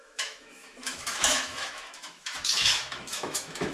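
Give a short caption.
Irregular clattering, knocking and scraping of metal parts during hands-on work inside an electrical panel.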